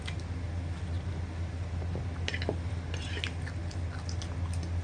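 A person chewing a mouthful of fried pork chop, with a few light clicks of a spoon and fork against a plate from about halfway through, over a steady low hum.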